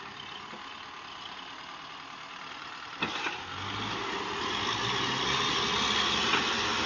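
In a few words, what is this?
tractor engine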